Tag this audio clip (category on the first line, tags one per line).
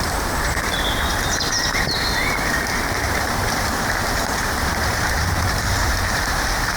Soundscapes > Nature
artistic-intervention
Dendrophone
raspberry-pi
weather-data
modified-soundscape
soundscape
phenological-recording
sound-installation
natural-soundscape